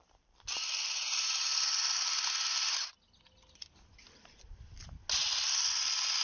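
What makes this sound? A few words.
hedge trimmer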